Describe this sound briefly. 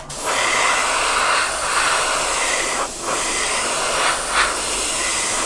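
Airbrush spraying with a steady hiss of air, broken by a few brief pauses as the trigger is let off.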